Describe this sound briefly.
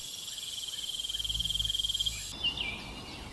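Ambient insect chorus.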